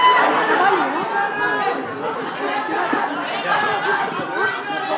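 Many people's voices overlapping in unintelligible crowd chatter.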